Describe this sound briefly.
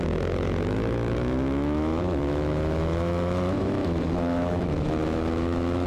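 KTM 450 SMR supermoto's single-cylinder four-stroke engine under racing load, heard from the rider's helmet. Its pitch climbs again and again as it accelerates and drops as the throttle is closed for the next corner.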